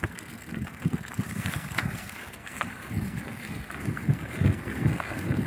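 Mountain bike ridden fast over a dirt forest singletrack: tyres on the trail with irregular low thumps and clattering as the bike and camera jolt over bumps.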